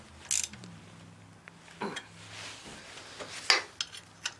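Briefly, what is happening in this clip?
Wrenches tightening the hold-down clamp nuts on a milling machine table: a ratcheting wrench clicking, with irregular sharp metal clicks and clinks.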